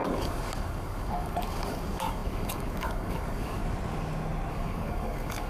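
Handling noises at a fuel pump: the nozzle being put back on the pump and a motorcycle's fuel-tank cap being pressed shut, heard as a few sharp clicks and knocks over a steady low rumble.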